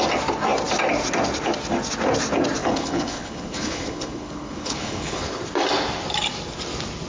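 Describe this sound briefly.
Gloved hands threading brass valve fittings and copper pipe tails on hand tight: irregular light metal clicks, scrapes and rubbing.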